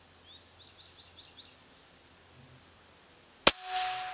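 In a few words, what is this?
air rifle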